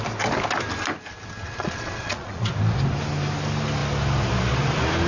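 Clicks and clunks of a car's exterior door handle and latch as the door is opened. About two and a half seconds in, a low steady vehicle hum sets in.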